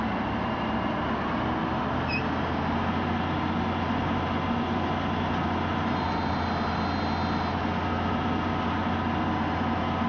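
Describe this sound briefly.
Farm tractor engine running steadily under load while pulling a Kuhn Knight side-discharge slinger manure spreader across a field.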